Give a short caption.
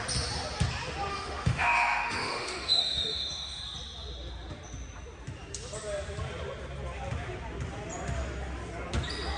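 Basketball bouncing and players' footfalls on a hardwood court during a game, echoing in a large gym.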